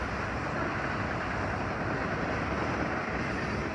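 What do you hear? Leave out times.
Freight cars of a fast-moving train (autoracks, boxcars, a covered hopper and lumber flatcars) rolling past: a steady, loud noise of steel wheels running on the rails.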